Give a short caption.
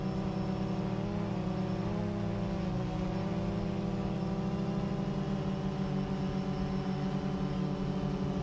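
DJI Phantom 2 quadcopter's electric motors and propellers whining steadily, heard up close from the camera mounted on the drone.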